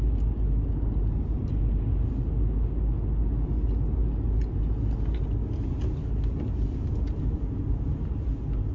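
Steady low road and engine rumble inside a moving car's cabin, with tyres running on a wet road.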